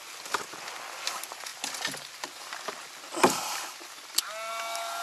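Hands handling wires and clips at a boat battery, with scattered clicks and a sharp knock about three seconds in. About a second later a click is followed by a small 12-volt electric motor starting up and running with a steady whine.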